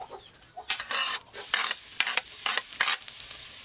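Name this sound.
frying food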